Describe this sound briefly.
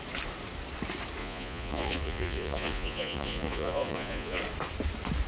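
Water dripping off a wet sandstone overhang and footsteps on a slippery wet flagstone path: scattered sharp taps at uneven intervals.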